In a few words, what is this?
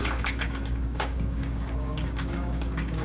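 rain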